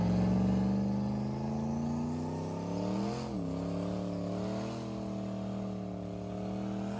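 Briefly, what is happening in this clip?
Single-turbo drag car engine held at high revs for a line-lock burnout, heard from inside the cabin, with the rear tyres spinning.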